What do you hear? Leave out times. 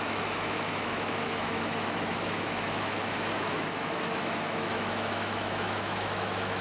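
Biomass gasification power plant machinery running: a loud, steady mechanical drone over a constant low hum.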